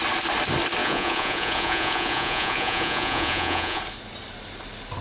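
Potato wedges deep-frying in a saucepan of hot oil: a dense, steady sizzle and bubbling, the first fry that pre-blanches the wedges. A few light clicks come in the first second, and the frying drops to a quieter level about four seconds in.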